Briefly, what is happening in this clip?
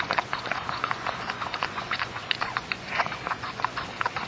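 Shih Tzu mother licking and mouthing her newborn puppy: faint, quick wet smacks and clicks.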